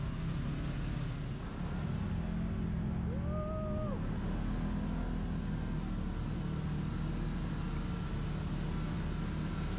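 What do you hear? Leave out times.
Kawasaki Teryx KRX 1000 side-by-side driving along a trail: its parallel-twin engine drones steadily under the noise of the ride.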